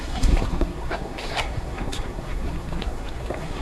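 Close-miked chewing of a soft chicken and cheese enchilada: wet mouth sounds and many short, irregular clicks, with light taps of cutlery on the plate.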